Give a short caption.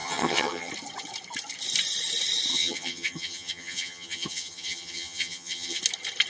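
Scuba diver breathing through a regulator underwater.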